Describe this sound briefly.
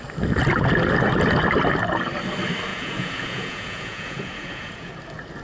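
Scuba regulator exhaust bubbling, heard underwater through a GoPro's waterproof housing.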